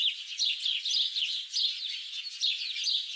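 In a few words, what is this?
birds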